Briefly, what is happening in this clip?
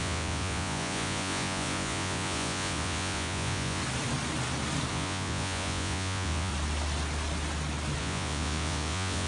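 A sightseeing boat's engine rumbling steadily as it cruises, with its wake churning and hissing behind the stern. Wind buffets the microphone, making the low rumble swell and dip.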